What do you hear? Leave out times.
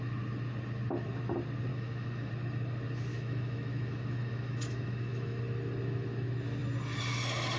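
Benchtop bandsaw running with a steady motor hum, its blade cutting through small wooden carving blanks. The cutting comes in two stretches.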